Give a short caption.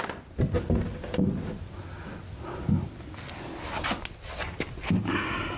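Handheld power drill driving screws to fasten end pieces onto a plywood cabinet.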